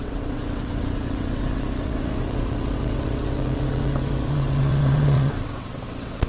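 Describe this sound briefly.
BMW G 310 GS single-cylinder engine running low, with three short throttle blips while the bike is turned around on a slope.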